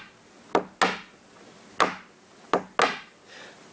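Sharp knocks on a hard surface keeping a steady beat, about one a second, with a quick extra knock just before every other beat.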